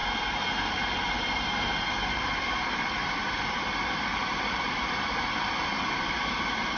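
Electric food processor running steadily, its motor whirring with a steady high whine as it blends smoked fish dip of cream cheese and sour cream.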